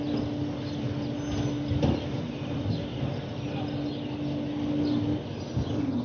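A steady machine hum holding one pitch over a low rumble; the hum stops about five seconds in and slides down in pitch.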